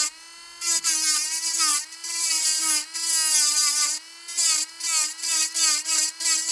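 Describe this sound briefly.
Handheld rotary tool running at high speed, cutting a slot into a wooden lure section. The motor's pitch dips each time the bit bites into the wood, with repeated bursts of grinding through most of the run.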